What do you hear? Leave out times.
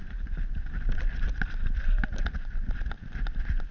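Full-suspension mountain bike riding fast downhill over dirt and roots: tyres rumbling.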